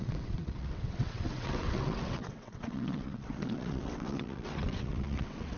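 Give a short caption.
Plastic sled loaded with boards dragged by hand over packed snow: a continuous scraping hiss from the sled sliding, with wind buffeting the microphone.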